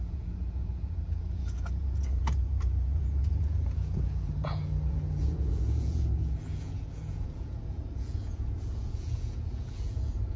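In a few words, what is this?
car interior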